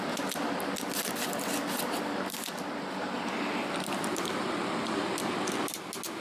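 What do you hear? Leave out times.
Red pen-style box cutter slitting the packing tape on a cardboard shipping box, with many sharp, irregular clicks and crackles of tape and cardboard as it is cut and handled.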